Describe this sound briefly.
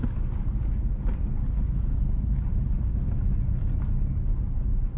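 A car driving slowly on an unpaved gravel road: a steady low rumble of engine and tyres, with scattered faint ticks and clicks.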